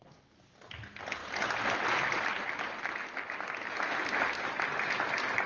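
Audience applauding, a dense patter of many hands clapping that starts about half a second in.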